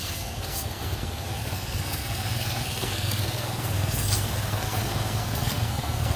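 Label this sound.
vehicle engine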